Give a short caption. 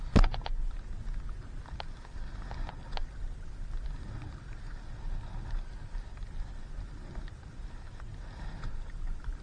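Water splashing and lapping around a stand-up paddleboard as it is paddled, over a low, uneven wind rumble on the microphone. A sharp knock.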